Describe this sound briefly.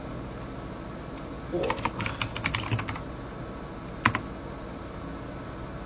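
Computer keyboard typing: three short bursts of keystrokes.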